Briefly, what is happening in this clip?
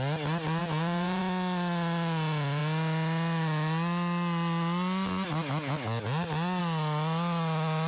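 Stihl MS 500i two-stroke chainsaw held at high revs, cutting into a walnut trunk.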